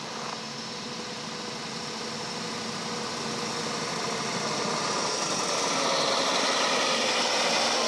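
PistenBully 600 snow groomer's diesel engine and tracks running steadily, growing louder as the machine draws near and passes close by near the end.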